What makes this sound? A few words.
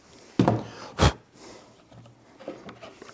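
cordless drill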